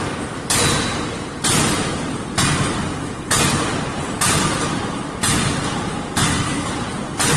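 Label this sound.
forging hammer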